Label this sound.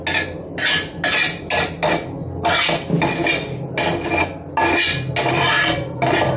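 spatula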